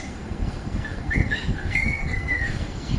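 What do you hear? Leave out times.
High bird chirps in short runs of quick notes, repeating over and over, with a low rumble underneath.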